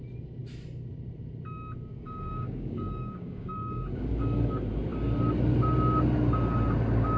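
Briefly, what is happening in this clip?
Paccar MX 12.9-litre diesel of a 2014 Peterbilt 579 day-cab tractor pulling in and manoeuvring.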